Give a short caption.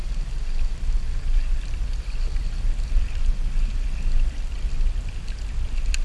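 Water sloshing and splashing against a GoPro housing at the sea surface.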